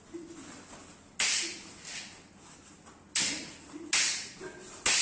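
Wooden practice swords striking in sparring: a series of sharp cracks roughly a second apart, with a softer hit between the first two.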